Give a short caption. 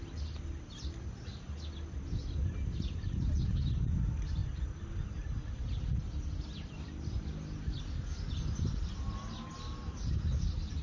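Open-air countryside ambience: a low rumble of wind on the microphone under many faint bird chirps and calls.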